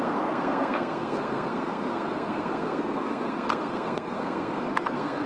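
Steady rush of floodwater pouring over the crest of a concrete dam wall in heavy flood, about 2.7 m deep over the top, with a few light clicks through it.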